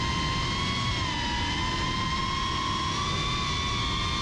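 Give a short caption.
Brushless motors and propellers of a Cinelog 35 FPV cinewhoop drone whining in flight.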